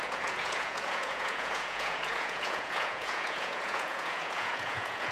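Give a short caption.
A large audience applauding steadily throughout.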